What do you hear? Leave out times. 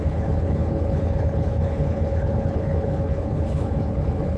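City bus in motion, heard from inside the cabin.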